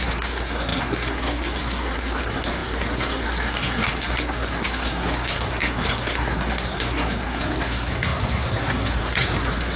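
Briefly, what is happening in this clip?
Rain falling steadily, with large raindrops striking a wet surface as many irregular, sharp taps over a continuous hiss.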